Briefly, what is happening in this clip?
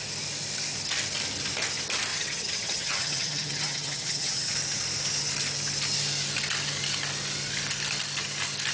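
Battery-powered Thomas toy trains running on plastic track: a steady motor hum that stops and restarts a few times, with a hiss and many small clicks and clatters from the wheels on the track and from pieces being handled.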